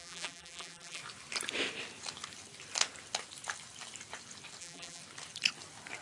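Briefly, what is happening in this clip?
Several opossums chewing and crunching dry kibble from a shared dish: an irregular run of crisp bites and clicks.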